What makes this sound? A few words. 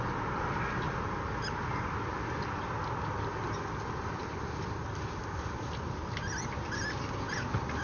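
piglet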